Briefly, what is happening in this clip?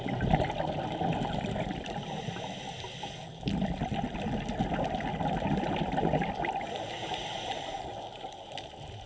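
Scuba diver breathing through a regulator underwater.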